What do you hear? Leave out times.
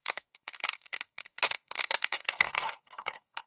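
Hook-and-loop Velcro ripping apart again and again as toy plastic fruit pieces are cut apart with a toy knife and pried off a Velcro-covered disc.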